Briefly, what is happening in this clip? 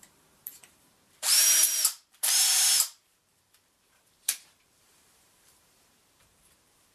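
Porter-Cable cordless drill running in seven short bursts.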